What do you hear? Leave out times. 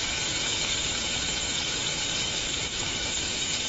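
Compressed butane hissing from a refill can pressed onto the inlet valve of a Zippo soft yellow flame butane insert as the insert's tank is filled, with some gas spilling out around the nozzle. The steady high hiss slowly weakens, with a few faint clicks from handling.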